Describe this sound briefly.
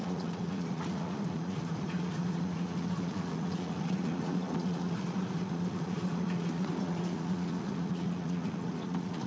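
Heavy industrial machinery running: a steady low hum under a dense rumbling clatter, slowly growing louder.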